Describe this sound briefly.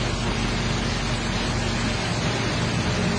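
Hydraulic excavator's diesel engine running at a steady pitch, heard from the cab, over the rushing of floodwater.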